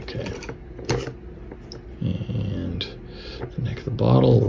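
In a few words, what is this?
palette knife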